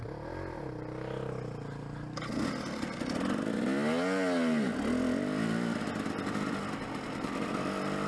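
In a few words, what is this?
dirt bike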